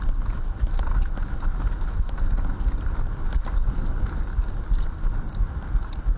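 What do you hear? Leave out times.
Mountain bike ridden fast over a rough forest dirt trail, picked up by an action camera on the rider: a constant heavy rumble of wind on the microphone mixed with the bumping and rattling of the bike over the ground, with scattered sharp clicks.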